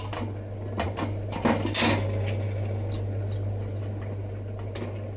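Light clinks and knocks of a stainless-steel sev press being handled as dough is pushed into its cylinder, the loudest knock about one and a half seconds in. A steady low hum runs underneath.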